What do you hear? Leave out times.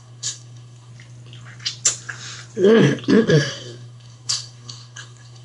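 Close-up eating sounds of boiled mussels and shrimp in butter sauce: chewing, lip smacks and many short wet mouth clicks.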